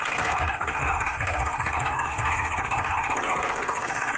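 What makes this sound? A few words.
tractor engine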